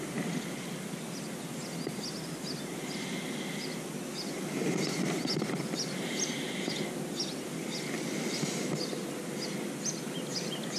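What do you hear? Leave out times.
Songbirds chirping in series of short, high, repeated notes over a steady outdoor background hiss.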